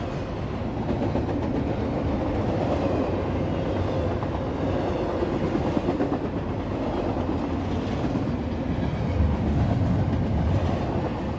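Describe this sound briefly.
Fast intermodal freight train passing close by.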